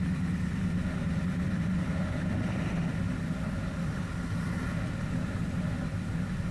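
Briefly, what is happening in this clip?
Engine of a classic Mopar car running steadily at low revs as the car rolls slowly, heard from a camera on its hood.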